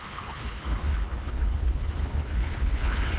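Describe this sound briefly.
Tyres of an off-road vehicle ploughing through water on a flooded dirt track, with a steady rush of splashing and spray.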